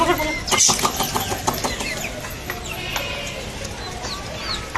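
A young chick peeping over and over, short high cheeps that fall in pitch. About a second in, a short loud flurry of pigeon wing flaps.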